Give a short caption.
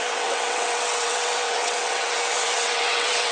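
Ship machinery running steadily: a sustained hum with a steady whine and a hiss over it, the pitch raised by fourfold playback.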